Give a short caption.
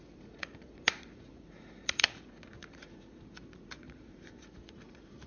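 Scattered sharp plastic clicks and snaps as a plastic bread tie pries along the seam of a Samsung TV remote's snap-together case, working its plastic tabs loose.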